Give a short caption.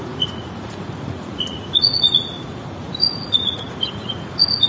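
Bald eagle calling: scattered short, high-pitched chirps, several coming in quick runs of two or three stepped notes.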